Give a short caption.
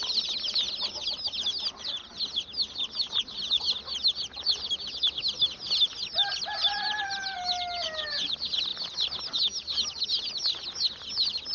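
Newly hatched chicks peeping in a dense, continuous chorus of rapid, high, overlapping chirps.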